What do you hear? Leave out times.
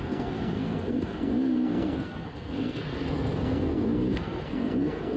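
Two-stroke enduro motorcycle engine revving up and down again and again as the throttle is worked on and off, heard from onboard the bike.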